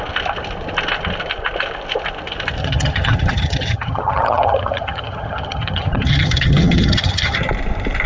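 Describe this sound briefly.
Sea water sloshing and gurgling around a camera as it dips under the surface and comes back up through choppy waves. The sound is muffled while underwater, with a few bubbly surges.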